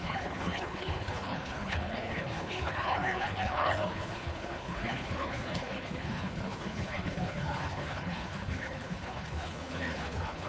neoscenes: Boy Scout hotdog stand